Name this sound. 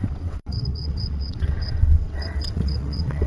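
cricket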